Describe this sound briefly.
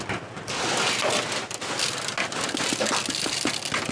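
Handling of thin aluminium foil pie tins and bakery utensils: irregular crinkles, light clicks and knocks. A faint steady hum sits under it for part of the time.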